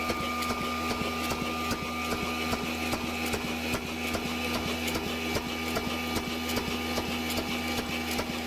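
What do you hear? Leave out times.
Old stationary oil diesel engine running steadily with a regular fast knocking beat, driving a belt-driven wheat grinding mill that runs along with it.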